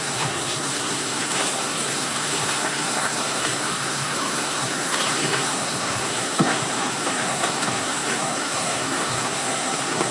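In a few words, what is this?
water tap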